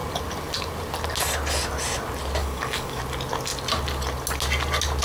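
Soft mouth-chewing with scattered small clicks and scrapes of a metal fork against a grill pan, the clicks coming more often near the end.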